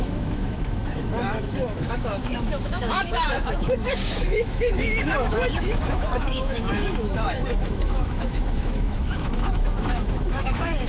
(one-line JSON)
{"title": "Донецька область, Украина - Шум дороги, разговоры и пение в автобусе", "date": "2019-01-20 14:54:00", "description": "Ночная поездка, беседы пассажиров и любительское пение", "latitude": "47.99", "longitude": "36.96", "altitude": "108", "timezone": "GMT+1"}